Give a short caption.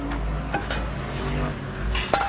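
Pieces of scrap metal clinking and clattering against each other in a run of sharp knocks, over a steady low rumble.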